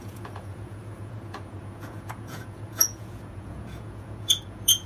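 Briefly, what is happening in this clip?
Steel open-end wrench clicking and clanking against the EGR pipe nut and nearby engine metal as it is taken off, flipped and refitted again and again to break the nut loose in a tight spot.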